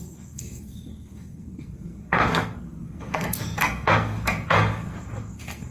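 A handful of sharp metallic clanks with short ringing, starting about two seconds in and loudest near the middle, from a steel wire microwave stand and a steel plate being moved and set down on the kitchen counter.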